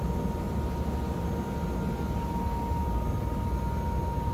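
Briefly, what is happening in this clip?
Airbus EC130 helicopter's turbine engine and rotor running, heard inside the cabin.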